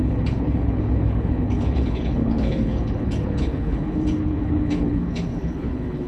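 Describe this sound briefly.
Inside a Credo Econell 12 diesel bus: the engine runs with its pitch falling as the bus slows to a stop.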